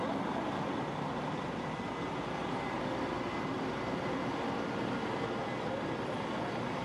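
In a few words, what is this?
vehicle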